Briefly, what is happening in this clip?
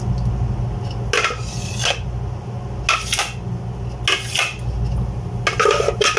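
A spoon scraping and tapping against a plastic food processor bowl and a ceramic baking dish as thick batter is scraped out: irregular clicks and knocks, often in quick clusters, over a steady low hum.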